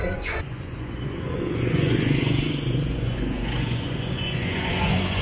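Street traffic of motor scooters and cars: several small engines running and passing, with the nearest engine loudest around two seconds in.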